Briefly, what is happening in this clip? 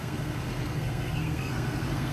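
Moving bus: steady engine and road rumble, with vehicle horns honking.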